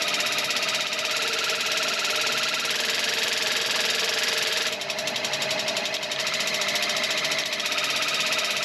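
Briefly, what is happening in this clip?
Portable cordless water flosser (H2O Floss HF-6) running, its pump pulsing a thin jet of water into a bathroom sink with a steady, rapid buzz.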